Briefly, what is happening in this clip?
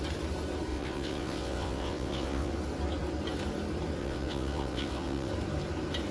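Metal spatula stirring crabs in thick sauce in a steel wok, scraping and clicking against the metal at irregular intervals, while the sauce bubbles and sizzles over a steady low rumble.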